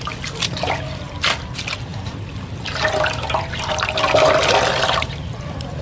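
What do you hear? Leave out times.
Hands rinsing and squeezing wakame seaweed in a large metal basin of water: repeated splashing, swishing and dripping.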